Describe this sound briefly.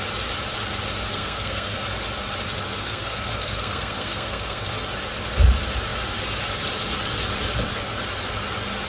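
Chopped onion, garlic and curry spices sizzling steadily in hot oil in an enamel pot while being stirred with a spatula.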